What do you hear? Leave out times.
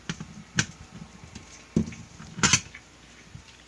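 Small screwdriver clicking and scraping on the screws of a floppy drive's metal cover as they are turned out: a scatter of sharp, light metallic clicks.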